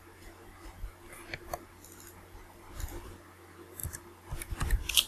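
Scattered clicks and taps of a computer mouse and keyboard, with a quick cluster of them near the end, over a steady low hum.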